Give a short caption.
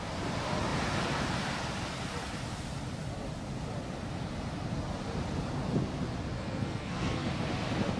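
Heavy surf of large waves, around twenty feet, breaking and washing in, swelling louder and easing in long surges. Wind buffets the microphone throughout.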